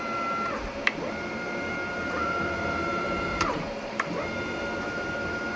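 Stepper motors of an LR3 (Lowrider 3) CNC router whining as the gantry is jogged along the X axis. The pitch glides up as each move starts, holds steady, then glides down as it stops: one move about half a second in, another starting about three and a half seconds in. There is a click at each start and stop.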